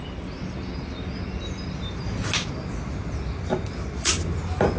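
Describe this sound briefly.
Household objects being handled: a few sharp clicks and knocks.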